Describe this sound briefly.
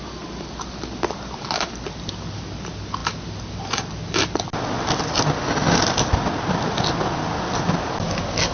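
Mandarin orange being peeled by hand: faint, scattered crackles and small tearing sounds as the peel is pulled away.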